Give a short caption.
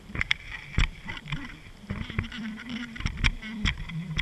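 Underwater sound picked up by a submerged camera.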